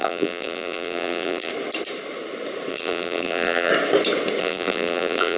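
A few faint, sharp metal clicks and taps as a small hand tool and fingers work the bolts on a stainless-steel housing, over a faint steady hiss.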